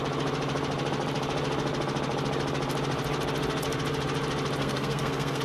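Helicopter cabin noise heard through the reporter's open microphone: a steady engine and rotor drone with a fast, even pulsing beat.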